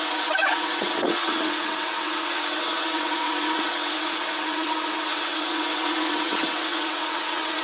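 A steady machine hum with one low tone runs throughout. Over it come a few brief handling sounds from a plant pot and newspaper, a short squeak and a sharp knock in the first second and a half, and a small click near the end.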